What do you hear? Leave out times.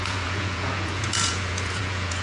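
Scattered small clicks and snaps of hands and small tools working on an FPV drone frame, about half a dozen.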